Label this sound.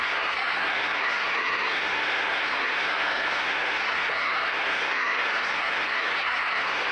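audience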